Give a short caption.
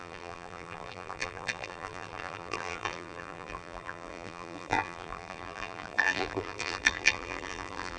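A metal ladle stirring a pot of boiling curry in an aluminium cooking pot, clinking and scraping against the pot's sides at irregular moments over the steady bubbling of the pot.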